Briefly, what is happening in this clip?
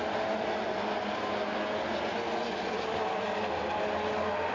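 IndyCar open-wheel race car engines running at high revs past the grandstand, their pitch falling as they brake and climbing as they accelerate.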